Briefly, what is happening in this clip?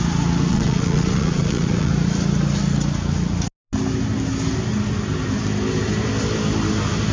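Steady low motor hum, like an engine running nearby.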